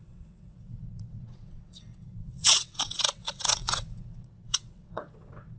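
Masking tape being pulled off the roll in a quick series of crackling rips about two and a half seconds in, followed by a sharp click and a short knock as the strip is torn and handled.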